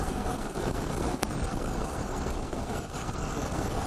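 Wind rushing over the helmet-mounted microphone of a Yamaha sport bike at about 85–90 km/h, over the steady drone of its engine in fifth gear. A single sharp tick comes about one and a half seconds in.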